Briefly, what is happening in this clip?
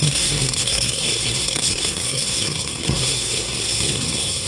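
MIG welding arc from a Tenya Smart MIG 265 welder laying a bead on thin steel box section: a steady, even hiss. The smooth, 'sweet' arc sound shows the wire speed and voltage are set right.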